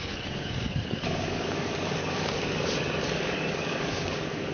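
Toyota Tacoma pickup's engine running steadily as a low rumble, with a steady high trill of insects over it.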